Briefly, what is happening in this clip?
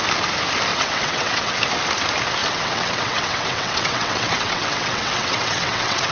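Steady rain falling on parked cars and grass: a dense, even hiss dotted with many small drop ticks.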